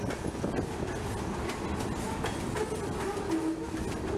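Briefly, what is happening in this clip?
Freight train of covered hopper cars rolling past at speed, steel wheels clicking steadily over the rail joints under a continuous rumble.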